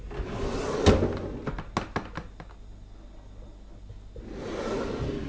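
Kitchen drawer sliding on its runners and shutting with a solid thunk about a second in, followed by a few light clicks. It slides again, growing louder, near the end.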